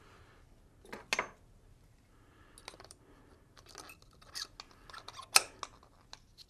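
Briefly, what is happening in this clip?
Scattered small clicks and knocks from hands working the top of an upright motorcycle fork tube and a fork-oil level tool.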